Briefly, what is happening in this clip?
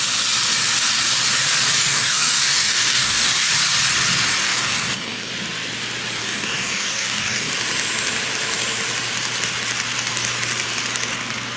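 N-gauge model trains running on the track: a steady hissing whir of tiny motors and metal wheels on rail.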